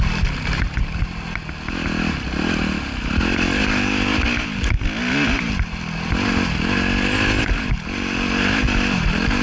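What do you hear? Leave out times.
A 2010 Yamaha YZ250F's 250 cc four-stroke single-cylinder engine on a trail ride, revving up and dropping back over and over as the throttle is opened and shut through the gears. Short knocks and rattles from the bike running over rough ground come through the whole time.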